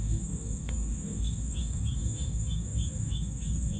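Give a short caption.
A steady high-pitched insect drone over low outdoor rumble.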